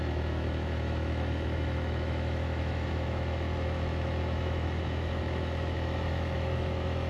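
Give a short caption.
Motorcycle engine running steadily at an even pitch while riding, with no change in revs, heard very loud and close from the rider's position.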